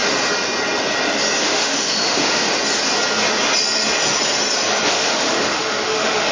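Union Pacific freight train's autorack cars rolling past, a loud steady rush of steel wheels on rail with thin high-pitched wheel squeal over it.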